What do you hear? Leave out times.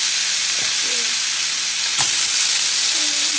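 Soy-marinated chicken drumsticks sizzling steadily as they pan-fry in oil in a nonstick frying pan. The sizzle swells a few times as more drumsticks are laid into the pan, with a few light clicks.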